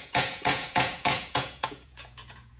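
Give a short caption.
Hammer driving a steel pin punch to knock the fifth gear shift fork roll pins out of an NV4500 five-speed transmission.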